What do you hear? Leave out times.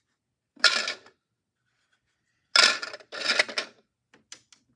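Washmatic toy washing machine running with cookies inside: a small electric motor hums steadily while the cookies rattle and scrape hard against the plastic drum.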